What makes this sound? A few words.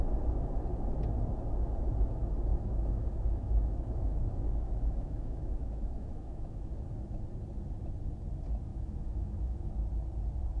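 car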